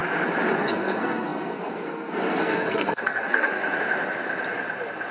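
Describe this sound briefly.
Steady engine and road noise inside a moving car's cabin.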